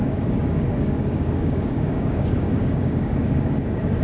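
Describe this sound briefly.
Airbus A350 cabin noise.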